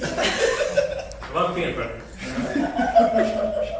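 Chuckling and laughter mixed with wordless vocal sounds, with a longer held vocal tone near the end.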